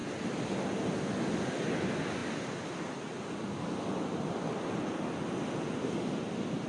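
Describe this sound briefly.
Sea surf breaking and washing up a sandy beach.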